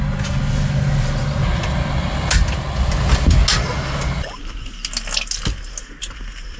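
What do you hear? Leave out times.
Knocks, clicks and rubbing from the wooden fittings of a camper-van kitchen being handled, including a wooden cover board being laid over a two-burner gas stove.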